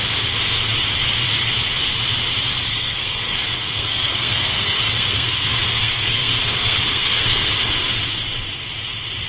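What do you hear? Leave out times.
Wind rushing over the microphone of a camera moving downhill at about 30 mph, mixed with the steady hiss and scrape of edges sliding over packed snow.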